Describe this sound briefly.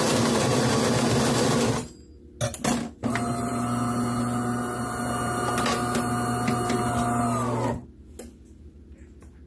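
De'Longhi Magnifica XS bean-to-cup espresso machine: a few clicks.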